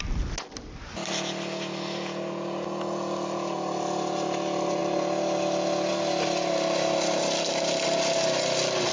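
A single shot from a .410 single-shot pistol about half a second in. It is followed by a steady hum of several held pitches that slowly grows louder.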